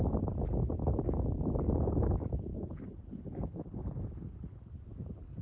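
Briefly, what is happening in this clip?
Thoroughbred horse cantering on grass, its hoofbeats heard over heavy noise.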